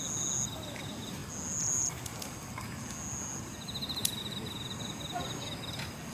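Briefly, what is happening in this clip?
Insects singing.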